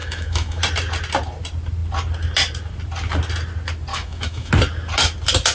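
A plastic CD case being handled and opened by hand: a string of light clicks and taps, with a louder cluster of sharp clicks about four and a half seconds in.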